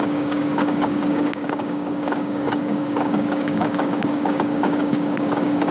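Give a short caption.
Hailstones striking hard surfaces close by: scattered sharp clicks at irregular intervals.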